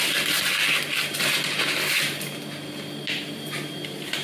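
A small paper spice sachet rustling and crinkling as granulated garlic is shaken out of it into a plastic blender beaker; the rustling dies away about two seconds in, and there is one light click about a second later.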